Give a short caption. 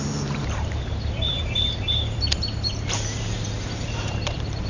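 Outdoor creek ambience.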